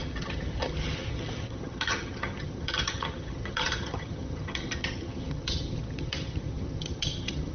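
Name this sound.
welder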